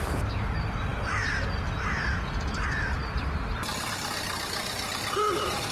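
Three short falling crow caws over a low rumble. After a cut, a car horn honks three times in quick succession, louder than anything before it.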